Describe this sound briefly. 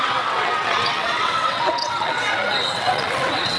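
Busy volleyball tournament hall: constant echoing chatter of many voices, with volleyballs being struck and bouncing on the wooden courts and scattered high squeaks from sneakers on the floor.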